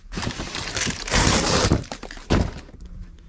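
Cardboard boxes and loose plastic wrap being handled and shifted in a pallet box: a stretch of rustling with three sharp knocks, the loudest between about one and two and a half seconds in.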